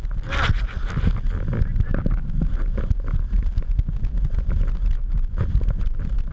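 Wind rushing over a GoPro camera's microphone during a ski descent, a steady low rumble, with the scraping and chattering of skis on snow throughout and a brief louder hiss of snow about half a second in.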